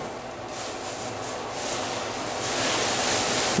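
Cut strips of plastic shopping bags rustling as a bundle of them is grabbed and lifted, the rustle growing louder over the first couple of seconds.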